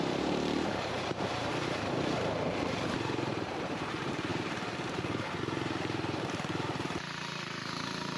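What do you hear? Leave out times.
A mini bike's small single-cylinder four-stroke engine running under throttle on a dirt trail, its steady note mixed with a rush of wind and trail noise.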